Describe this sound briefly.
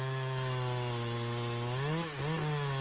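Large Husqvarna two-stroke chainsaw cutting through a thick trembesi trunk under load, its engine note wavering steadily.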